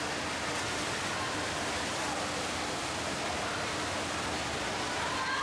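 Steady, loud, echoing wash of indoor swimming-pool noise: swimmers splashing down the lanes in a race, blended with the voices of a crowd of spectators.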